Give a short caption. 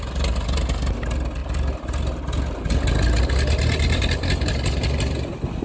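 1941 Ford 9N tractor's four-cylinder flathead engine running as the tractor drives off.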